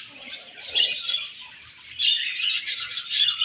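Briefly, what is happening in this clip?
A flock of budgerigars chattering and warbling continuously in a busy, many-voiced chorus of high chirps, with a few short lower notes now and then.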